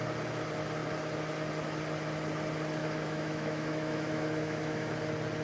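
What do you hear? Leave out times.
Steady machine hum with several constant low tones over a light whir, unchanging throughout, like an electric fan or motor running.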